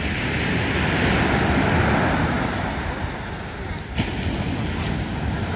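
Sea surf breaking and washing up a sandy beach, swelling and easing, with wind rumbling on the microphone. A single sharp click comes just after four seconds in.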